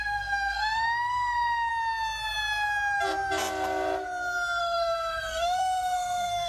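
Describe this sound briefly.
Several fire apparatus and police sirens wailing at once, their tones rising and falling slowly and overlapping, with the low rumble of the passing fire trucks' engines.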